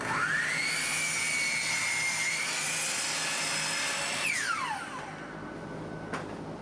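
Electric miter saw spinning up with a rising whine, running steadily for about four seconds as it cuts a board, then winding down with a falling whine once the trigger is released. A single sharp click follows about two seconds later.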